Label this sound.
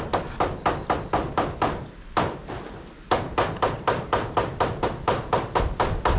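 hammer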